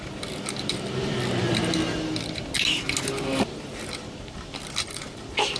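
A few scattered metallic clicks and knocks from a socket wrench turning the BMW M10 engine's crankshaft by hand, over a faint low hum.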